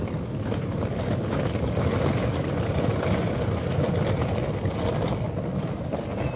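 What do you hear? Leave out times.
Wheels of a rolling suitcase rumbling steadily over an asphalt path, with occasional small clicks.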